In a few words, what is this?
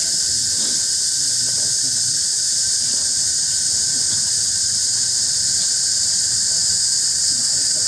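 insects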